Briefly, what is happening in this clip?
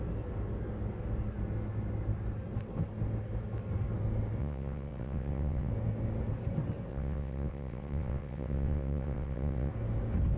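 Car driving at highway speed: a steady low drone of engine and tyres, with a few short knocks.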